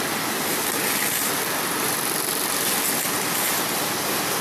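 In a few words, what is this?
ambience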